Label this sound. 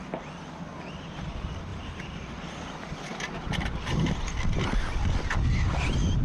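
RC car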